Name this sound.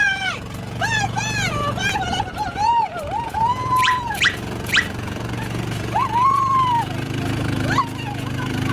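voices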